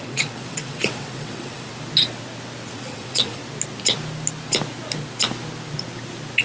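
Small fire steel (ferro rod) being struck over and over: about fifteen faint, short, sharp scrapes at an uneven pace. The rod is throwing few or no sparks.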